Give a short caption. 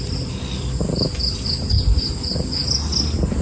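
Insects chirping: short high-pitched pulses repeating in clusters throughout.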